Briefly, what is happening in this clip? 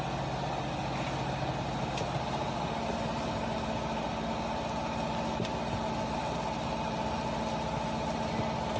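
Vertical hydraulic baler's electric motor and hydraulic pump running with a steady hum.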